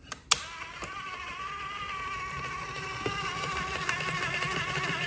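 Toy stand mixer clicked on, then its small electric motor whirring with a steady buzzing whine as the beaters turn in liquid, growing slightly louder.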